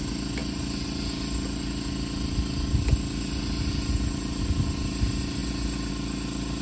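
Steady low mechanical hum underneath, with a few faint metallic clicks and soft knocks of a wrench and the brake caliper being handled.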